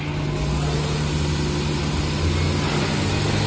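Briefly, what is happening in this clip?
Honda Insight ZE2's 1.3-litre i-VTEC four-cylinder petrol engine running and being revved.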